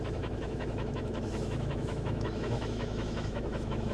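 Fiat motorhome's diesel engine idling after parking, heard from inside the cab as a steady low hum with a fast, even clatter.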